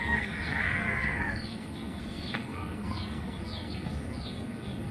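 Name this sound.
rooster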